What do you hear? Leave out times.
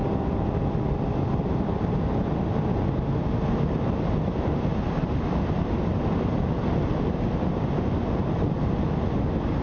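Steady wind rush on a helmet-mounted camera at highway speed, with the 2001 Yamaha R1's inline-four engine running underneath, its faint tone rising slowly in pitch a few times as the bike pulls through a gear.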